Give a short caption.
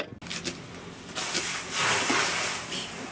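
Chicken pieces and sliced onion boiling in a pot.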